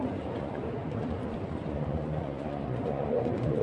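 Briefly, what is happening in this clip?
Outdoor walking ambience: a steady low rumble of wind and handling on the microphone.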